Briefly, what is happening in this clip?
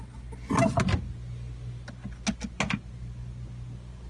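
Clicks and knocks of a wind-up phonograph being handled as a 78 rpm shellac record is set on its turntable, over a faint low hum.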